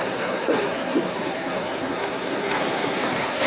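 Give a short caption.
Small sea waves washing and splashing in shallow surf.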